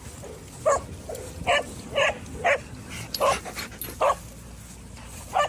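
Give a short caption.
Dogs barking in short, sharp barks, many of them in quick runs of two to four.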